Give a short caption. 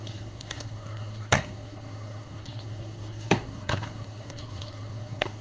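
Five scattered light clicks and taps from the black acrylic base plate of an LED sphere kit being handled on a tabletop.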